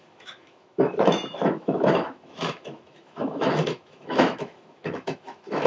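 A metal leg of a Husky portable workbench being screwed by hand into its plastic socket: a series of irregular scraping and grinding strokes from the threads as it is given a good turn, starting about half a second in.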